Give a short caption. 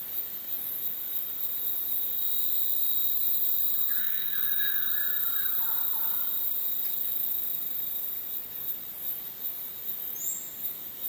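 Bornean rainforest insect chorus.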